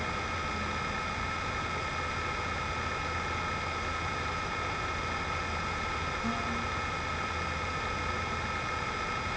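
Steady hum and hiss with a thin high whine, unchanging throughout; no guitar strums or singing are heard.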